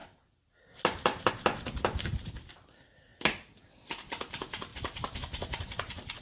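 Hand-held seasoning container being shaken or worked over a bowl: two runs of rapid sharp clicks, about eight a second, with a single louder click between them.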